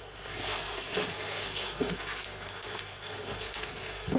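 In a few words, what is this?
cordless drill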